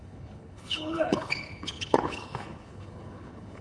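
A tennis ball struck by rackets during a rally on a hard court: the serve and a return, sharp hits about a second apart, with shoe squeaks on the court between them.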